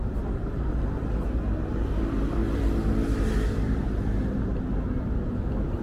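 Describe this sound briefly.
Busy city street ambience.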